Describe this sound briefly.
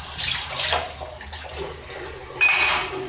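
Dishes and utensils knocking and clinking at a kitchen counter: a few sharp knocks.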